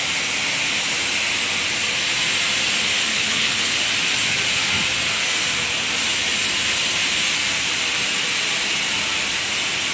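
A steady hiss with no distinct knocks or clicks.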